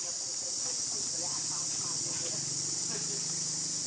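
Insects droning in a steady, unbroken high-pitched buzz, with faint distant voices underneath.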